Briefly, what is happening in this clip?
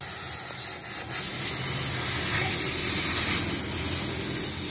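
High-pressure spray wand hissing steadily as its jet washes thick carbon sludge off removed EGR parts.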